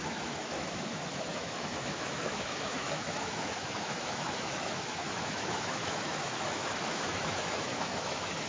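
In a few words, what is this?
stream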